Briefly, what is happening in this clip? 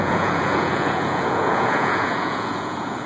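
A car passing by.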